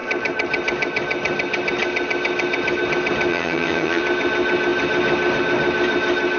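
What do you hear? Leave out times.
A machine running with a fast, even clatter over a steady hum of held tones.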